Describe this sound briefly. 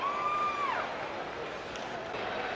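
Ice hockey arena sound during live play: crowd chatter with individual shouts, and knocks of sticks and puck on the ice.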